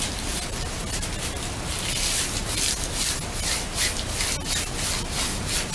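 Fresh fireweed leaves being rolled and rubbed between the palms: a faint rustle that grows stronger about one and a half seconds in, with about three strokes a second. Rolling the leaves breaks their cells so that they release juice for fermentation.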